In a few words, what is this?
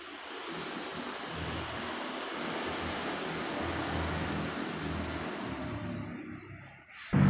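background noise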